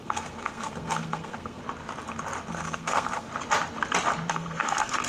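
Coloring utensils clicking and clattering together as a hand rummages through them blindly to pick colors, in irregular runs of taps that are loudest about halfway through.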